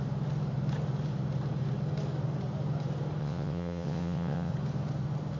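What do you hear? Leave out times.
Steady low drone of a running engine, holding an even pitch without revving, with a few faint clicks over it.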